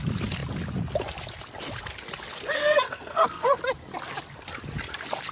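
A dog wallowing in thick wet mud, with sloppy squelching and slapping noises as it plunges and rolls. A person's voice breaks in briefly near the middle.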